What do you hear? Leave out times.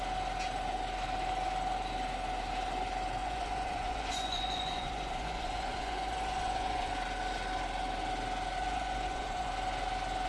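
A truck-mounted concrete boom pump's diesel engine and hydraulics run steadily, a low drone under a steady high whine.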